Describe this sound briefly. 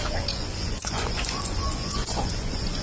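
Close mouth sounds of a person eating a soft, syrup-soaked gulab jamun: wet chewing with scattered lip smacks and clicks.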